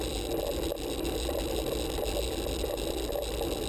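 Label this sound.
bicycle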